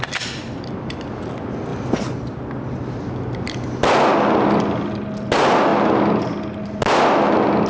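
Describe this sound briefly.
9 mm Glock pistol fired slowly at an indoor range.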